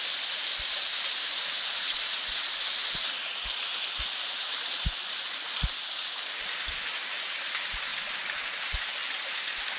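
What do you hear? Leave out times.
Small forest waterfall splashing down a rock face onto a stony stream bed: a steady rush of falling water, with a few brief low thumps at intervals.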